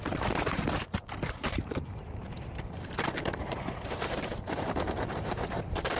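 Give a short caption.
Dry fallen leaves crackling and rustling as they are scooped up by hand and raked, with the rake scraping over the asphalt court.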